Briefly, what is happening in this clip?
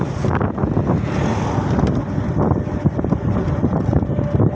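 Wind buffeting the microphone of a phone held on a moving open vehicle, over the road and motor noise of the ride.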